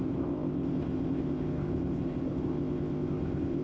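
Steady cabin noise of a Boeing 737-800 in flight during its descent: the low drone of the CFM56 engines and the rush of air past the fuselage, heard inside the cabin.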